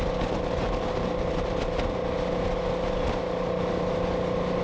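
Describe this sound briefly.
Detroit Diesel 12V-71 two-stroke V12 in a Kenworth W900A pulling steadily at cruising speed, a constant drone over wind and road rush.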